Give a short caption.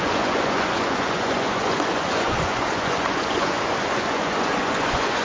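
Steady hiss of rain falling.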